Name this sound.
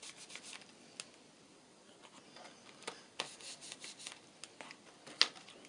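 blending brush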